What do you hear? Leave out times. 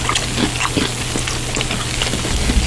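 Close-miked chewing and biting of cheese-covered fried chicken: irregular wet mouth clicks and smacks, over a steady low hum.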